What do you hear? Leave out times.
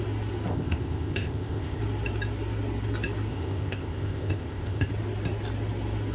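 A metal fork clicking and scraping against a ceramic dinner plate while someone eats, in scattered light ticks. A steady low hum runs underneath.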